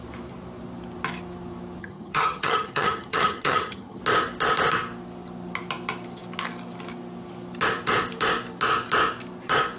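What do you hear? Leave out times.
Metal spoon stirring thick liquid soap in a glass measuring cup, clinking against the glass in quick runs of strikes. Later comes a soft crinkling of plastic cling wrap being stretched over the cup.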